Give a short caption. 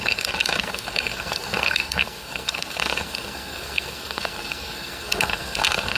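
Polaris four-wheeler driving over a rough dirt trail: a steady engine and ride noise under frequent rattles and knocks as it bounces over the ruts.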